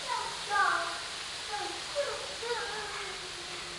Vítr ve větvích, koník, lidé ve vile Rožana
powiat wałbrzyski, dolnośląskie, RP, 18 August 2019, 11:31